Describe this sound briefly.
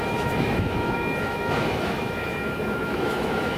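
Diesel locomotive running, a steady low rumble with a constant whine of several tones over it.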